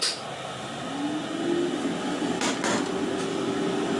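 A 3D printer being power-cycled at its switch: a click, then a faint fan hum rising in pitch as it spins up and holding steady. Two sharp clicks follow near three seconds in.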